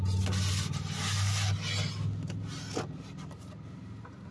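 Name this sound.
handling noise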